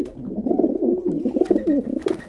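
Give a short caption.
Birds cooing.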